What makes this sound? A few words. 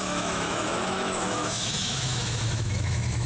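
truck engine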